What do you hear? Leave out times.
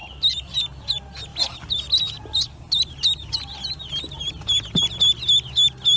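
Newly hatched ducklings peeping.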